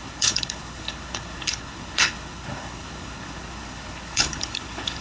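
A power-cord plug pushed into and pulled out of a loose duplex electrical outlet, a few sharp clicks at uneven intervals with the loudest about two seconds in. The repeated insertion scrubs the outlet's contacts clean.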